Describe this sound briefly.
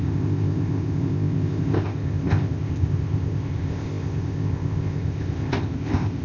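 Concrete pump truck running.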